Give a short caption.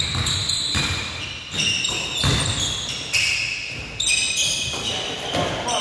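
Basketball dribbled and bouncing on a hardwood gym floor, with sneakers squeaking on the court and players' voices, all echoing in the large hall.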